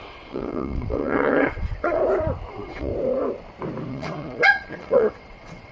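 Pit bull puppies growling as they tug at a rope toy, followed by two or three short, sharp yips about four to five seconds in.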